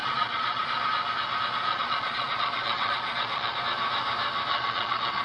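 HO scale model train, a cab-forward steam locomotive pulling freight cars, running steadily along the track, with a constant whine under the running noise.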